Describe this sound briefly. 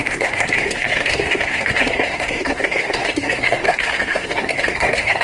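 Water running steadily into a small concrete fish pond, a continuous trickling and splashing.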